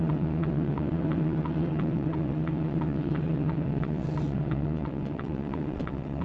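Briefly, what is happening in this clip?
Volvo FH 540 truck's six-cylinder diesel engine and road noise heard from inside the cab while driving, a steady low drone.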